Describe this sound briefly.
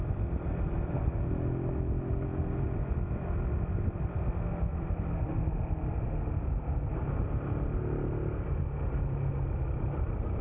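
A motor vehicle on the move: a steady engine-and-road rumble whose engine note drifts slowly in pitch and shifts now and then.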